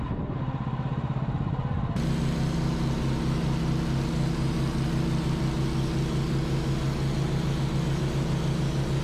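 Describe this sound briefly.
Portable band sawmill engines running steadily.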